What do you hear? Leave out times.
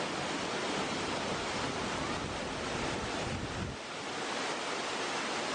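Waterfall: a loud, steady rush of falling water, with the deepest rumble swelling and dropping back now and then.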